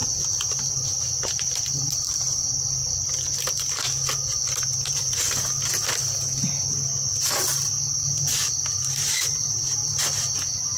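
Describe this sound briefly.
Steady high-pitched insect chirring.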